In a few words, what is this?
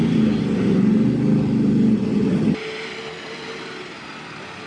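diesel truck engine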